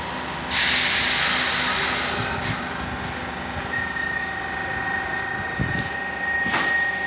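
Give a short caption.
A 1970 C6 Stockholm metro train standing at a platform.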